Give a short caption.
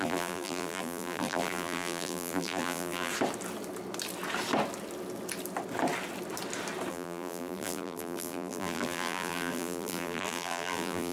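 A hand squelching and slapping through a wet flour-and-split-pea batter in a plastic bowl.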